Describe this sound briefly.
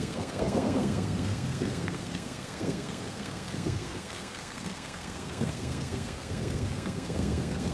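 Steady rain with rolling thunder.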